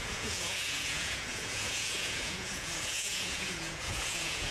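Steam locomotive working slowly, giving four evenly spaced bursts of steam hiss a little over a second apart.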